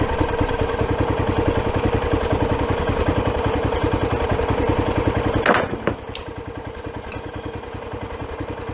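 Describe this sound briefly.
An engine idles steadily in the background.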